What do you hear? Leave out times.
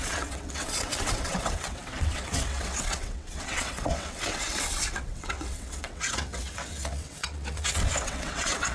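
Hands sifting through a wooden box packed with paper sticker cut-outs and paper scraps: continuous, uneven paper rustling and crinkling.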